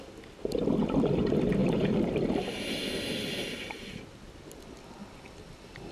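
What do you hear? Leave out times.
Scuba diver breathing through a regulator underwater: three long, bubbling exhalations, with a shorter hiss of the regulator on the breaths in between.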